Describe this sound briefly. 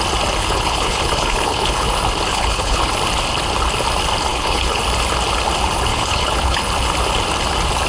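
Small woodland brook babbling steadily as it spills over a low step among fallen leaves.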